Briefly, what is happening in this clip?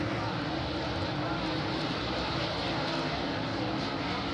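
Dirt late model race cars' V8 engines at racing speed, a continuous din of several engines with pitches rising and falling as they rev and pass.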